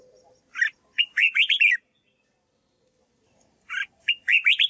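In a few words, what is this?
bulbul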